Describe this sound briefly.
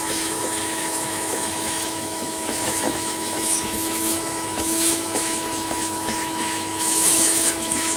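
Bench vacuum cleaner running with a steady motor whine and rushing air as its crevice tool sucks damp soil and grit out of another vacuum's bag compartment.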